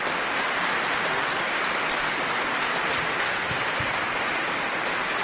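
Audience applauding: a steady, even clatter of many hands clapping.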